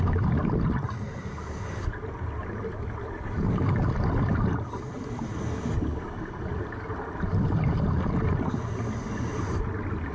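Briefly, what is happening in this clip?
Scuba diver breathing through a regulator underwater.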